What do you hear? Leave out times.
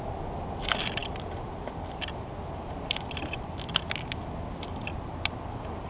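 Small songbirds feeding at a wooden log seed feeder: scattered taps and clicks as they peck through the seed and land on the wood.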